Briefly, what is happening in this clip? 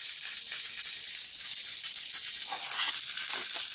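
A metal spoon scraping and clinking in a small stainless-steel saucepan of cooked rice as portions are served out.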